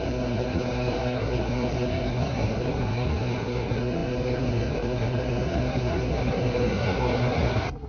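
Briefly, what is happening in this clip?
Large John Deere diesel farm machinery, tractor and combines, running steadily with a deep rumble and wind on the microphone.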